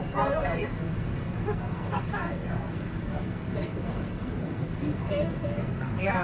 Amsterdam, Nederlands - Veer Buiksloterweg ferry
Het Ij, Veer Buiksloterweg. Crossing the river using the ferry. A person is phoning just near, with a strong voice.